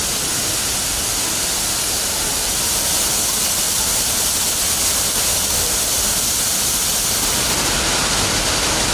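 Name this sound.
ambience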